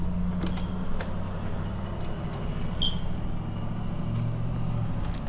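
A steady, loud, low mechanical drone like a running engine, with a few light clicks and a short high squeak about two and a half seconds in.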